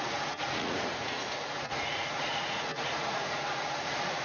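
Vacuum brick packaging machine line running: a steady mechanical hum and whir of motors and moving parts, with a few brief dips in level.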